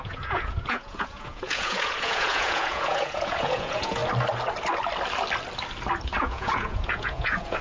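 Ducks quacking repeatedly in short calls, with a splashing rush of water for a couple of seconds about one and a half seconds in as dirty drinking water is poured out of a tub.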